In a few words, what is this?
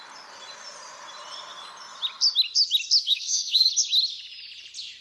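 songbird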